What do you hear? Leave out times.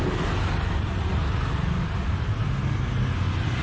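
A motor vehicle's engine running low and steady, growing louder as it draws near.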